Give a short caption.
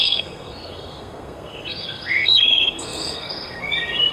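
Birdsong: several small birds chirping and trilling in short, quickly repeated phrases over a faint steady hiss.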